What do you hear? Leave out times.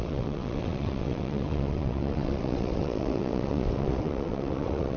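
Rough sea surf washing and breaking over shoreline rocks, with strong wind buffeting the microphone as a steady low rumble.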